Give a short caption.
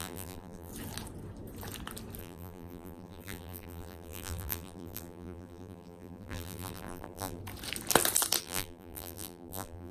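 Clear slime packed with plastic fishbowl beads being squeezed and stretched by hand, crunching and crackling in scattered small clicks.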